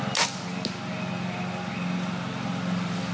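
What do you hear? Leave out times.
PSE Evo compound bow shot.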